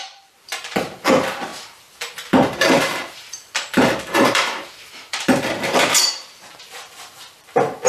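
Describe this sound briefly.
Nails being worked out of old wooden floorboards with hand tools: irregular metal clinks, scrapes and knocks against the wood.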